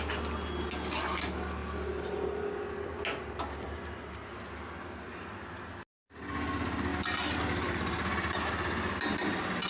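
A spatula stirring curry in a metal kadai, scraping and clinking against the pan in scattered knocks over a steady low hum. The sound breaks off briefly about six seconds in, then comes back with a quicker run of clinks before it cuts off near the end.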